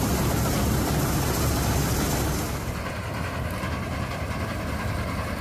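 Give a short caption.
Laverda M100 AL combine harvester running while harvesting wheat: a loud, steady mix of engine drone and rushing machinery, heard close up on the machine.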